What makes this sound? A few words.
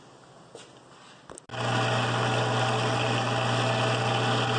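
belt sander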